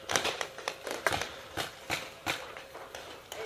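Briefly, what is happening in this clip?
Paintball markers firing.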